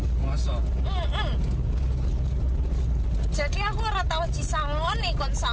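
Steady low rumble of a car on the move, heard from inside the cabin, with voices talking over it twice.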